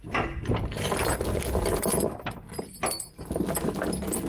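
Hand-lever grease gun being pumped at a grease nipple: irregular metallic clicking and clinking of the lever and gun.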